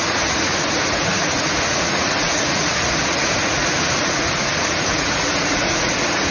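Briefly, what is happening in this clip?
Fall Creek Falls, a waterfall, rushing steadily as one continuous wash of falling water.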